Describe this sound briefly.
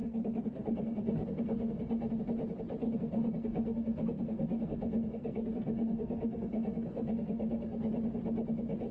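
Narrow-gauge steam locomotive Dolgoch and its train: a loud, steady running sound with a constant low hum and no distinct exhaust beats.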